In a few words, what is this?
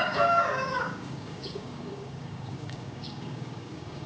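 animal call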